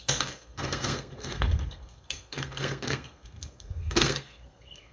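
Plastic Lego bricks clattering and clicking against each other as a hand rummages through a loose pile of them on a table, in irregular runs of clicks.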